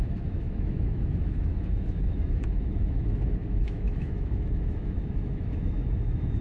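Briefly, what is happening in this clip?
Steady, loud rumble of an airliner in motion, engine and airflow noise, with a faint steady high whine and a few faint clicks.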